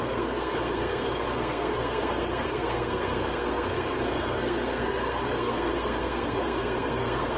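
Steady hiss of background room noise, unchanging, with no distinct events.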